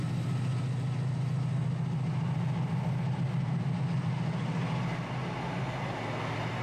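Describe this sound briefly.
A train passing.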